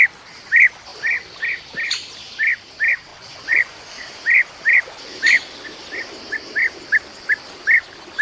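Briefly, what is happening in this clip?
European bee-eaters calling.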